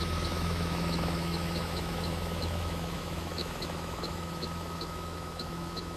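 A steady, engine-like mechanical drone with a low hum and a thin steady high tone, overlaid by light irregular ticks a few times a second.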